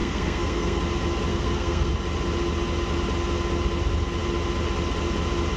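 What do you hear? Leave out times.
Pakistan Railways GEU-40 diesel-electric locomotive idling at a standstill close by, a steady, even engine hum with a constant tone over it.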